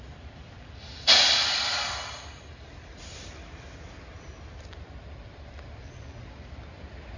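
A sudden loud burst of air hiss about one and a half seconds in that fades over about a second, with a shorter hiss soon after, over a steady low rumble.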